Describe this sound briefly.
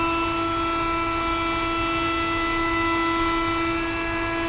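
Circulation pump of a Laddomat 21 wood-stove loading unit running.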